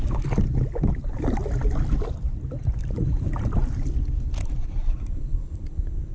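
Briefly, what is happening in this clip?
Steady low wind and handling rumble on a chest-mounted action camera, with scattered knocks from an arm brushing the camera.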